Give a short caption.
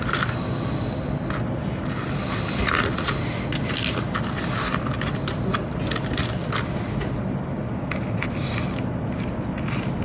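Small hard plastic model-kit parts clicking and rattling against each other as they are handled and picked through by hand, in scattered bursts with quiet gaps between.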